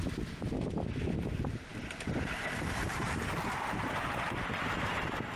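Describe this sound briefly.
Miniature railway goods train passing close by: a string of small open wagons and a brake van rolling over the track.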